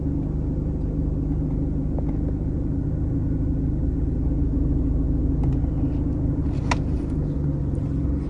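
2004 Mercedes C230 Kompressor's supercharged four-cylinder engine idling steadily, heard from inside the cabin, with one faint click late on.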